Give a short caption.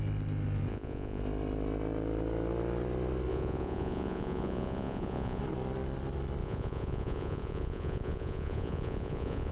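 Ducati 916 superbike's V-twin engine at racing speed, revving up hard through the gears and dropping in pitch as it slows for corners, several times over, under a steady rush of wind.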